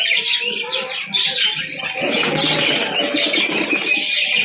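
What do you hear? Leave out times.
Sherazi (Lahore) pigeons flapping their wings in several flurries inside a wire cage as they are caught by hand, with feathers and wings rustling against the mesh.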